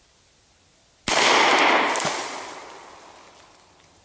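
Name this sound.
revolver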